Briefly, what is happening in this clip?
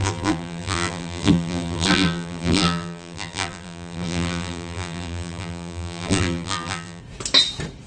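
Metal clinks and knocks of tools and steel suspension parts.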